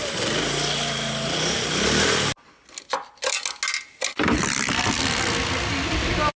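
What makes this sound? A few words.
motor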